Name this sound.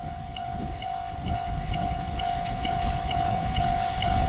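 level crossing, train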